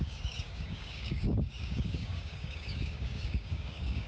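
Wind gusting on the microphone with a low rumble, strongest about a third of the way in and again near the end. Behind it runs a steady background of distant high-pitched bird calls.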